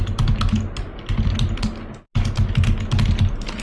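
Typing on a computer keyboard: a quick, irregular run of key clicks that stops for a moment just past halfway, then carries on.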